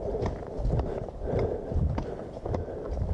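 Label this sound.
footsteps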